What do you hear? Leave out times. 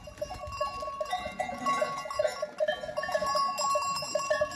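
Bells on a herd of mostly Kilis goats clanking and jangling continuously as the animals crowd and jostle together, many small ringing strikes overlapping without a steady rhythm.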